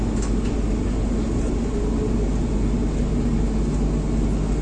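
Moving Vande Bharat Express train heard from inside the coach: a steady low rumble, with a couple of faint clicks about half a second in.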